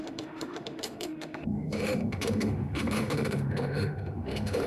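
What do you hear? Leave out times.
Flat screwdriver blade scraping excess varnish off the windings and laminations of a Makita 9553B angle grinder armature.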